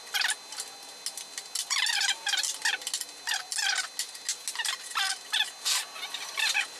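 Ratchet wrench clicking in repeated short bursts, a couple a second, as bolts are backed out of the engine's sheet-metal tinwork.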